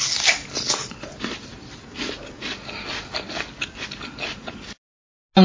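A crisp bite into a red pear about half a second in, the loudest sound, followed by a run of quieter crunching chews of the firm, juicy flesh.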